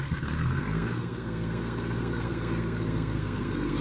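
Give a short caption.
1958 Massey Ferguson 35's four-cylinder Continental gasoline engine started cold on choke.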